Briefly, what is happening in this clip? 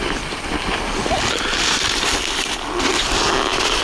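Dry fallen leaves and twigs rustling and crackling as a person moves and crouches in leaf litter, with irregular close crunches.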